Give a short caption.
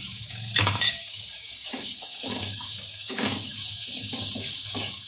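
Wooden spatula scraping and knocking against a wok as diced bell peppers and tomato sauce are stir-fried, over a steady frying hiss.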